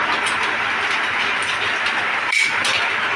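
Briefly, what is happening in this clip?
Steady hiss from an open oven with a whole chicken and potatoes roasting on foil.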